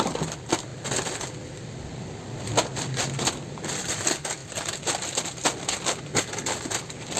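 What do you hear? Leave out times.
Plastic snack packets rustling and crinkling as they are lifted out of a cardboard box.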